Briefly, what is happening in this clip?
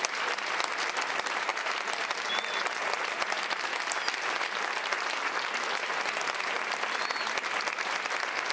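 Audience applauding steadily, a dense even clapping that holds for the whole stretch.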